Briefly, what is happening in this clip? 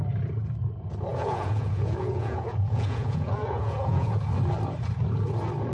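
Lions growling and snarling as they attack an injured lioness, with a continuous deep growl throughout.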